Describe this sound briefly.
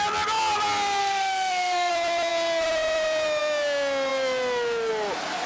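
A sports commentator's drawn-out goal shout.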